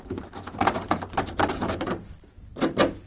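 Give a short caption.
Hand sanding of fibreglass (GRP) laminate with 60-grit sandpaper: rapid back-and-forth scratchy strokes, abrading the inside face of the hull around the repair hole to key it for bonding the backing pad.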